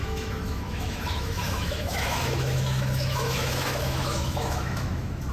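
Water running for a few seconds, starting about one and a half seconds in, with a steady low hum alongside it.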